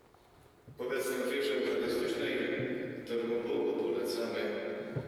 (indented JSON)
{
  "title": "Parkowa, Sokołowsko, Poland - Nedělní mše v Kościółe pw. Matki Bożej Królowej Świata",
  "date": "2019-08-18 10:01:00",
  "description": "Recorded Sunday morning (on ZOOM H2N), during the art festival Sanatorium of Sound in Sokolowsko.",
  "latitude": "50.69",
  "longitude": "16.24",
  "timezone": "GMT+1"
}